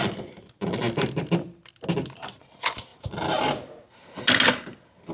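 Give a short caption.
Hand tools clicking and clinking on metal as the nut holding the battery cable to the starter is worked loose. The sounds come in scattered short clicks and rattles.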